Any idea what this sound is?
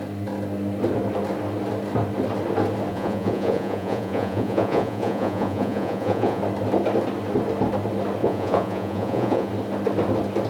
Sound effects > Objects / House appliances
Washing Mashine
Old recording, made probably with phone left next to a working washing machine, in early 2015.